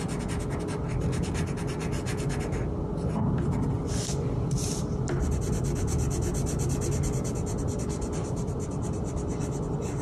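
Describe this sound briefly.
Coloured pencil scratching faintly on paper as it colours in a drawing, with a few brief light knocks.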